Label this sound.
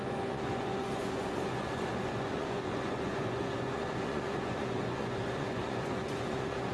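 pressure washer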